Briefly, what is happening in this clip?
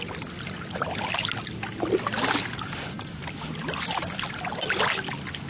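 Kayak paddle strokes.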